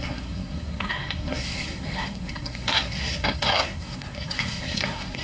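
Scattered light clicks and clinks of handling at an open TV chassis, loudest about three seconds in and again just before four seconds, over a steady low hum.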